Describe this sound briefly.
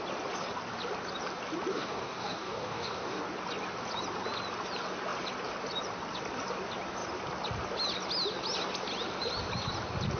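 River water running steadily, a continuous rushing hiss.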